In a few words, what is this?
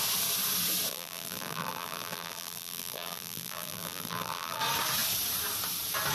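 frying pot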